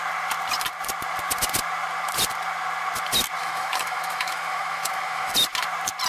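Workbench handling noises: small metal screws and hand tools clicking and tapping, with several sharper knocks as parts and the plastic board are set down and moved, over a steady background hum.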